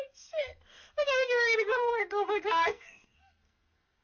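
A woman's high-pitched excited squealing without words: a few short squeals, then a longer wavering one that breaks off about three seconds in.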